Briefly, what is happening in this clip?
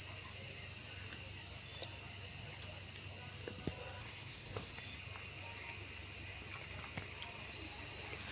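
Night-time chorus of crickets and other insects: steady, high-pitched trilling in several layers.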